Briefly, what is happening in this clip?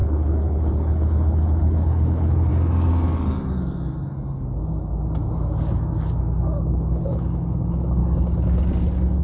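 Heavy truck's diesel engine droning steadily, heard inside the cab while driving.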